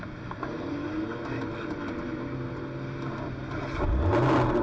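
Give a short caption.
Junior banger's engine running steadily.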